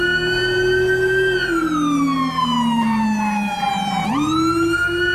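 Police escort siren wailing: the tone holds high, falls slowly for about three seconds, then rises quickly again about four seconds in and holds.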